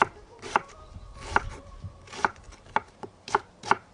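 Pchak knife slicing an onion into half-rings, each stroke ending in a sharp knock on an end-grain wooden cutting board: about eight cuts, roughly two a second, unevenly spaced.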